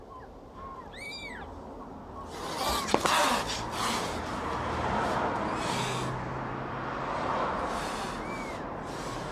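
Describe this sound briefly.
Newborn kittens mewing in short, high, rising-and-falling squeaks, many in quick succession while they nurse.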